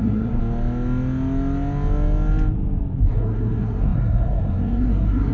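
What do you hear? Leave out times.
BMW E46 330xi's straight-six with aftermarket headers and a muffler delete, loud and raw, pulling hard through the gears.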